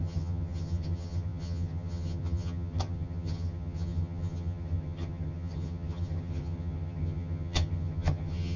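Stack of 2019 Topps Series 2 baseball cards being flipped through one by one by hand, making faint, irregular ticks and slides of card on card. A sharper tap comes about seven and a half seconds in as the cards are set down on a pile.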